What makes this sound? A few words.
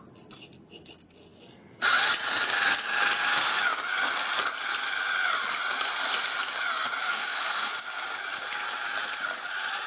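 coin sorter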